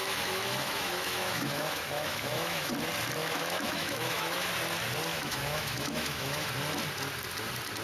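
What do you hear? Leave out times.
Off-road 4x4 engine revving up and falling back again and again as it is driven hard through mud, over a steady hiss.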